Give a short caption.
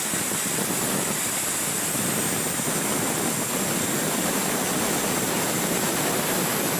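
Hypertherm Powermax 105 plasma torch cutting 20 mm mild steel pipe.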